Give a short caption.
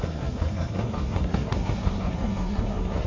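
Narrowboat engine running steadily at low cruising revs, with an even knocking beat.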